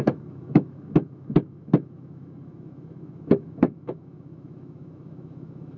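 A series of sharp knocks on a car's windshield, heard from inside the cabin as a man clears snow and ice from the glass: five quick strikes about two or three a second, a pause, then three more, over a steady low hum in the car.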